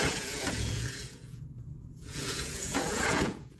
Sound effects > Objects / House appliances
FOLYProp-Samsung Galaxy Smartphone, CU Dollhouse, Plastic, Open, Close Nicholas Judy TDC
A plastic dollhouse opening and closing.